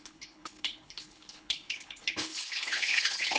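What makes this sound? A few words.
frying oil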